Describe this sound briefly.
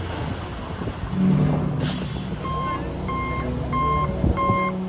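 A heavy construction vehicle's engine running. A couple of clanks sound early on.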